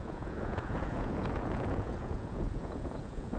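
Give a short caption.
Wind buffeting the microphone of a camera on a moving road bike.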